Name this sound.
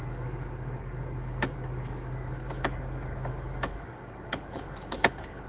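clicking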